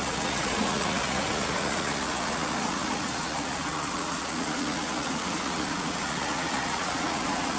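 Honda S2000 AP1's 2.0-litre F20C four-cylinder idling steadily, heard at the exhaust tailpipes.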